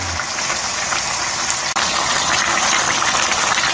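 Chicken, potato and carrot braise simmering in a frying pan on a gas burner: a steady bubbling sizzle with fine crackles.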